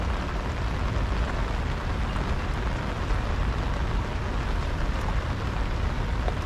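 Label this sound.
rain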